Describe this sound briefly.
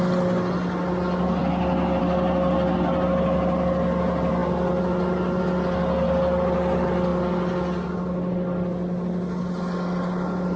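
A motor vehicle's engine running steadily under way, a continuous drone with a strong low hum.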